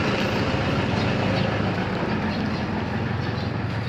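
A vehicle engine idling: a steady low hum under an even rush of noise.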